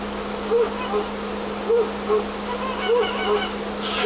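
Domestic white geese honking: a short two-part honk repeats about once a second, with a burst of higher, more excited calls near the end, typical of geese raising alarm at an intruder.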